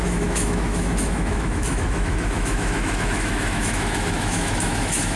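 Colas Rail Class 56 diesel locomotive (56078) passing beneath with a train of coaches. Its engine makes a loud, steady low drone, over which come scattered short clicks from the wheels on the track.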